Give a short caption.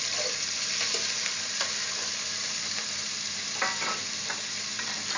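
Chopped onions sizzling as they fry in hot ghee with whole spices in a steel pot. A steel spoon scrapes and clinks against the pot as they are stirred.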